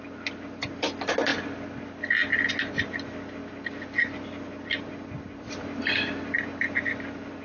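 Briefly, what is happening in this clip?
Handling noise from small plastic parts.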